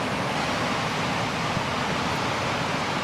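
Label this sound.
ocean surf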